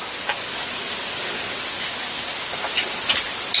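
A few faint clicks and taps as a cardstock paper doll is handled over a work mat: one tick about half a second in, a small cluster around three seconds, and a sharper click just before the end.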